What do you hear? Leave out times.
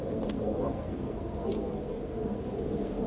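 Steady low rumble of wind and sea noise on a small open boat, with three faint clicks.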